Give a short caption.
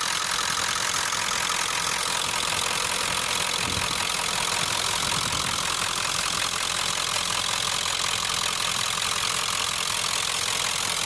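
1995 Ford F-250's 7.3-litre Powerstroke V8 turbo diesel idling steadily, heard with the hood open.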